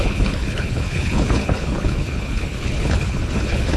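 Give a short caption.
Mountain bike running down a dirt forest trail, recorded from the handlebars: the rumble of the tyres on the ground and the rattle of the bike, with occasional knocks over bumps, wind noise on the microphone, and a steady high whine underneath.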